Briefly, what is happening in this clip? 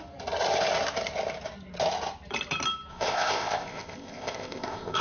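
Ice cubes scooped in a plastic cup and tipped into glass tumblers, rattling in the cup and clinking against the glass in repeated bursts.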